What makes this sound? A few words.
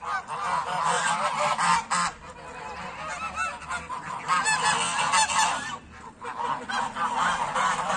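goose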